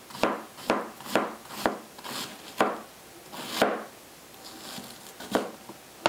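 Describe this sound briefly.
A chef's knife shredding a wedge of green cabbage on a cutting board: a crisp crunch as the blade cuts through, with a knock on the board at each stroke.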